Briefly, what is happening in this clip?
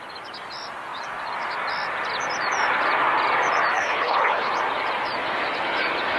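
Jet airliner engines running loud.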